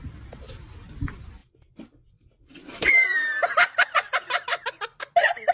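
A person laughing in a rapid run of short bursts, starting about halfway through after a near-silent stretch.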